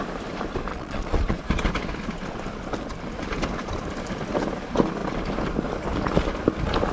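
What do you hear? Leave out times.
Mountain bike rolling fast down a rough dirt singletrack: tyre and wind noise on the microphone, with the bike rattling and clicking over stones and roots.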